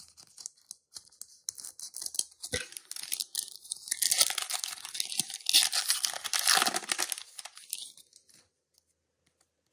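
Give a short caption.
Foil trading-card pack wrapper being torn open and crinkled in the hands.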